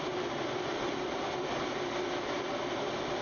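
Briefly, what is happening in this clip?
Cremation furnace's burner and blower running steadily while the chamber fires: a constant rushing noise with an even hum that does not change.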